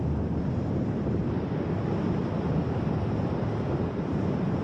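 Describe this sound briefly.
Freefall wind rushing steadily over the microphone of a GoPro Fusion carried on a wingsuit flight, a dense, even rush weighted to the low end.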